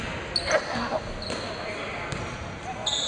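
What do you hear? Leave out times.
Basketball game on a hardwood gym floor: a basketball bouncing in repeated sharp knocks.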